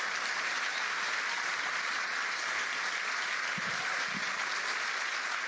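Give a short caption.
Audience applauding.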